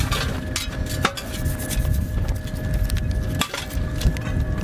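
A few sharp metallic clicks and clinks as parts of an M777 howitzer are handled, over a steady low rumble with a faint steady whine.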